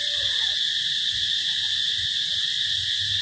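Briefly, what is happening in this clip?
A chorus of insects making a steady, high-pitched drone.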